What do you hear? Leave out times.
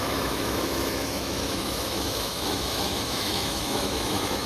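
Steady background rumble of vehicle engines running at a distance, with no distinct events standing out.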